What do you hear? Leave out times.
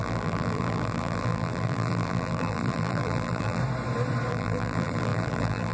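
Steady low mechanical hum of a refrigerated drinks cooler running, with no change throughout.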